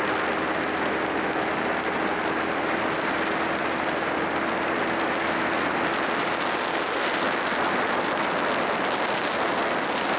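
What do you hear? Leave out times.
Suzuki SV650 V-twin motorcycle underway: engine running beneath a steady rush of wind on the microphone.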